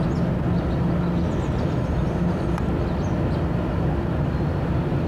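Steady low rumble of background noise with faint, short, high bird chirps over it. A single sharp click comes about two and a half seconds in.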